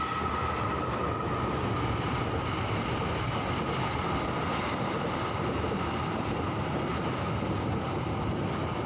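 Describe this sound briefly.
Container freight train running past close by, a steady loud rumble of wagons on the rails.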